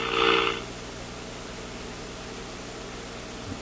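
A steady mid-pitched tone with hiss comes from the five-tube AA5 radio's speaker as it receives the signal generator's test signal during alignment. It stops just under a second in, leaving a low mains hum and faint hiss from the radio.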